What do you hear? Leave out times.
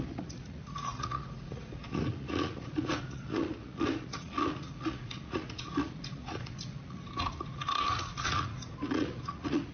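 Hard ice being crunched between the teeth close to the microphone.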